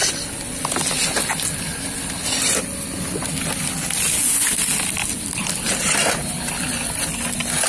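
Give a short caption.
MN99S RC crawler working up a wet dirt slope: tyres scrabbling on soil and grit with irregular clicks and crackles, and a faint low motor whir now and then, over a steady high-pitched tone.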